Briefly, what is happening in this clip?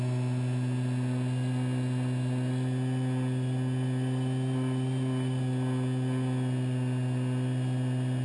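Brushless electric motor and 11x10 propeller of a Kyosho Spitfire 50 EP RC plane in flight, heard close up from inside the cockpit: a steady, loud buzzing whine.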